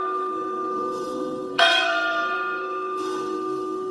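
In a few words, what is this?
bell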